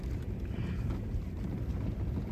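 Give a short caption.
Steady low rumble of a car's engine and tyres heard from inside the moving car.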